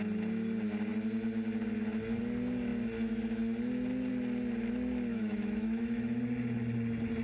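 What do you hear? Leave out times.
Onboard motor and propeller hum of a small radio-controlled aircraft carrying the cameras. It is a steady buzz whose pitch wavers up and down with the throttle, with wind rumbling on the microphone.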